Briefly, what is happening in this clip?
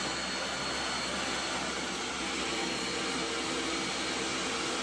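Ninja countertop blender running steadily at full speed, blending a thick protein shake.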